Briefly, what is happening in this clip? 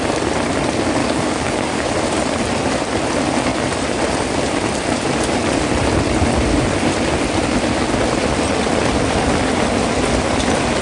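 Steady rain falling on wet, stony ground.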